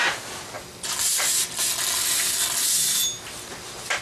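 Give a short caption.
New two-stroke piston being cleaned by hand.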